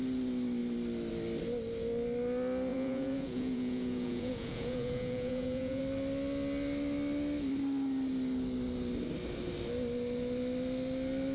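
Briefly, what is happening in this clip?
Honda CB motorcycle engine heard from on board while riding, loud, its pitch climbing slowly under throttle and dropping sharply several times as the throttle is rolled off or a gear changes, over a rush of wind.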